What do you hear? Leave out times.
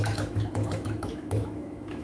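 Thick colostrum milk pouring from a plastic bottle into a steel bowl of milk, splashing and bubbling in irregular bursts over a steady low hum.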